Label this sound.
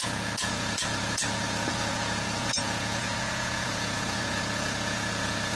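hammer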